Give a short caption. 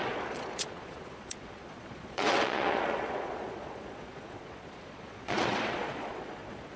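A whip lashed among hanging balloons in a large echoing hall.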